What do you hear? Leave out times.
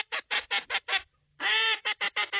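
Duck Commander polycarbonate teal call blown to sound like a teal.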